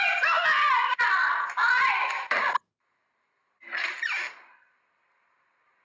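A woman shrieking loudly in a high, wavering voice, stopping abruptly about two and a half seconds in. A shorter loud burst of sound follows about a second later.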